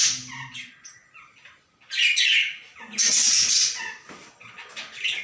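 Budgerigar giving harsh, raspy squawks: a short one at the start, two louder, longer ones around the middle, and a fainter one near the end.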